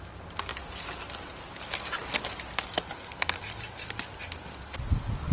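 Scattered light clicks and taps, with a few dull low thumps near the end, from a handheld camera being handled and moved about.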